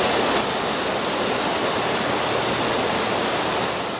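Mountain stream rushing over rocks: a steady rush of water that eases slightly near the end.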